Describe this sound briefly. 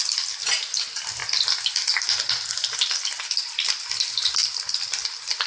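Chopped onions frying in hot mustard oil with cumin seeds in a kadhai: a steady sizzle with frequent sharp crackles and pops.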